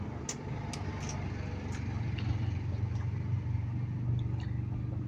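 Lip smacks and clicks from licking food off the fingers in the first two seconds, then sipping from a plastic cup, over a steady low engine-like rumble.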